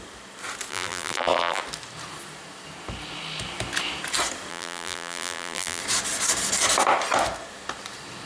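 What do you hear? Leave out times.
Chef's knife cutting through a peeled pineapple and striking a plastic cutting board.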